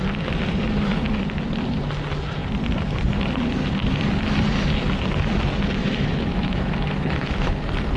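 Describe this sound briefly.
Wind buffeting the microphone of a bike-mounted camera while a bicycle rolls along a dirt trail, with a steady rumble and a constant crackle and rattle from the tyres and mount.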